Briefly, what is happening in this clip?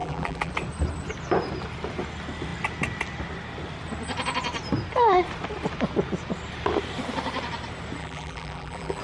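Goat bleating several times in short, quavering calls, among scattered knocks and clicks.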